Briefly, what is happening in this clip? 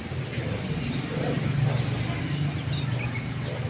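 Insects in a grassy field.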